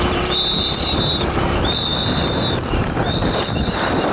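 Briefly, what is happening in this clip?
Steady rushing noise of a moving vehicle and wind.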